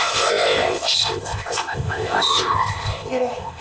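Several people's voices shouting, squealing and laughing, in bursts with no clear words, while coloured water is thrown over them.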